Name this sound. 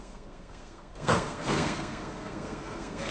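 train door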